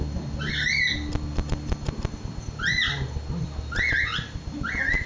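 A cat giving four short, high-pitched mews about a second apart, with a few sharp clicks between the first two.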